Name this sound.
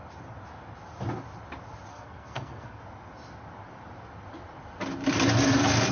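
sneeze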